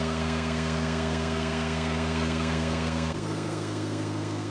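Passenger river boat's engine running steadily. About three seconds in, the note drops suddenly to a lower, slightly quieter engine sound.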